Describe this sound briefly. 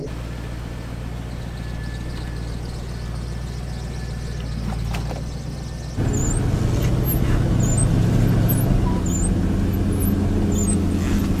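Off-road recovery rig's engine running steadily.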